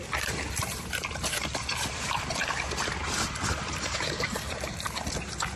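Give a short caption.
Pot-bellied pig eating lettuce and rooting with its snout through dry leaf litter.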